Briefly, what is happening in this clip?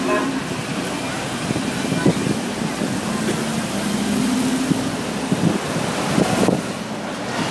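Ambulances in convoy driving past in road traffic, sounding their horns in short toots several times.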